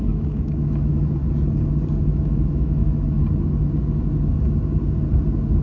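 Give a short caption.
Boeing 737-800's CFM56-7B jet engines at taxi idle heard from inside the cabin, a steady drone with a low hum, as the airliner taxis after landing.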